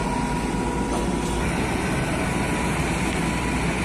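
The crane truck's diesel engine running steadily, a low, even rumble with a faint steady high tone over it.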